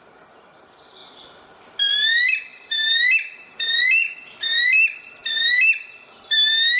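Birdsong: faint high chirping at first, then from about two seconds in a loud, clear, rising whistled call repeated about once a second.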